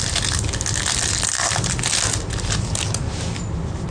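Foil trading-card pack wrapper crinkling and tearing as it is opened, with cards rustling as they are pulled out; the loudest rips come about a second and a half and two seconds in.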